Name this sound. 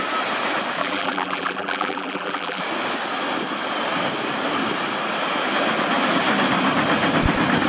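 freight train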